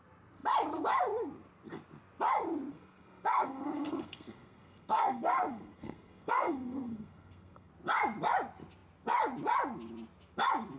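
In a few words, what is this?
dog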